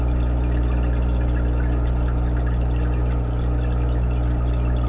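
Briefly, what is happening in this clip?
Aquarium air stone bubbling steadily, a dense stream of air bubbles fizzing and crackling as they rise, over a steady low hum.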